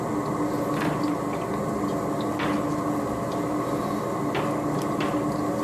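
Hand tap in a T-handle tap wrench being turned into a drilled hole in a PVC pool return pipe to cut threads, giving a handful of sharp, irregular clicks over a steady hum.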